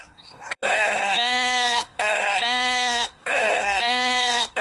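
A sheep bleating, the same bleat repeated four times in a row, each call about a second long with short gaps between them, starting about a second in.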